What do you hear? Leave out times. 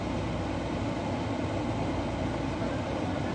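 Steady low rumbling background noise, unchanging throughout.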